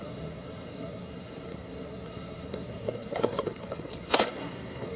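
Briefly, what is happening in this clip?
Steady background hum.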